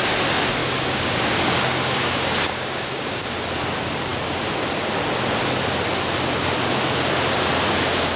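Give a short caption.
Ocean surf breaking and washing over a rocky shore, a loud, steady rush of noise.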